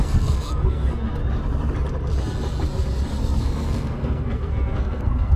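Conventional trolling reel being cranked under load while fighting a fish, a steady mechanical ratcheting, over a constant low rumble.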